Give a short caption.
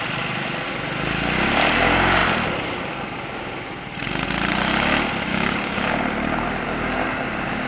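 Mini snowmobile's 200cc engine revving up and easing off over and over as the sled carves across the snow.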